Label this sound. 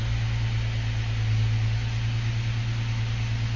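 car engine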